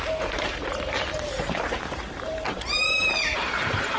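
A kea parrot calling once about three seconds in: a single high, drawn-out call of about half a second that dips slightly at its end.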